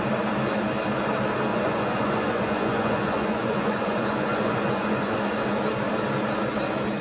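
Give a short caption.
Milling machine spindle running with a steady hum while a cutter drills and counterbores a metal plate, with cutting noise on top.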